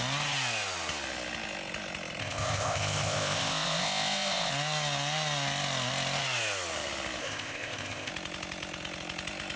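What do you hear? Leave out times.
Two-stroke chainsaw running at idle.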